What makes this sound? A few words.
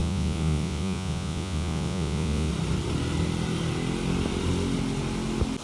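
vehicle engine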